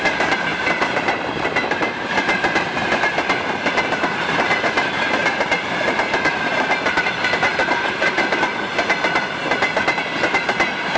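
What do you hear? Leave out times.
Freight train wagons, tank cars among them, rushing past at speed close by: a steady rush of wheels on rail broken by quick, regular clacks as the wheels cross the rail joints, with a steady high ringing running over it.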